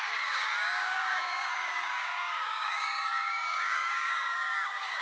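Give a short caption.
Theatre audience cheering and screaming, many overlapping high-pitched shrieks and whoops.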